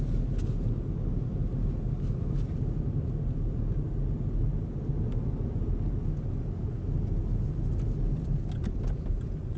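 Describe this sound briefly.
Steady low rumble of a car's engine, tyres and wind heard from inside the cabin while driving.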